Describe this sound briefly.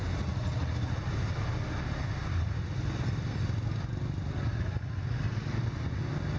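Small motorbike engines running steadily as several scooters ride in close file through a narrow alley.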